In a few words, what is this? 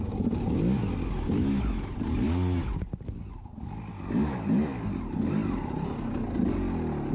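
engine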